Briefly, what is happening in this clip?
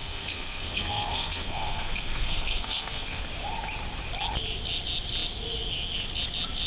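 Night chorus of crickets and other insects.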